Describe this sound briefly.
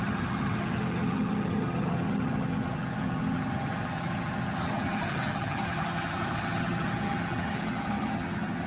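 Backhoe's diesel engine running steadily, with a higher whine that rises and falls in pitch now and then.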